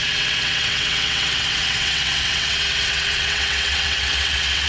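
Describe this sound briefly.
Caterpillar 279D compact track loader's diesel engine idling steadily.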